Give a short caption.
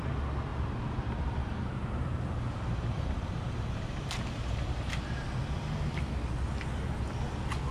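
Steady low rumble of vehicle engines and street traffic.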